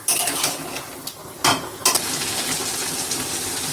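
Chicken frying in onion, ginger and garlic masala in a metal kadhai, sizzling steadily as it is cooked down. A metal spatula stirs it with a few sharp knocks and scrapes against the pan in the first two seconds.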